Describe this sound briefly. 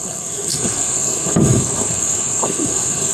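Insects droning steadily in a high, even band.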